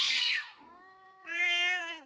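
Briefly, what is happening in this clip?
Domestic cats yowling (caterwauling) in mating calls.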